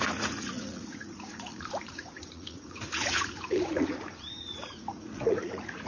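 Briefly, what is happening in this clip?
Water splashing and trickling as a mesh hand sieve is swept through shallow river water and lifted out to drain, several times over.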